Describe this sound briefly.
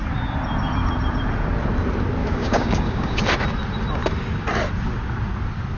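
Steady low outdoor rumble.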